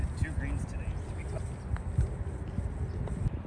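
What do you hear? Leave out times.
Low, steady wind noise on the microphone, with a few faint scattered sounds.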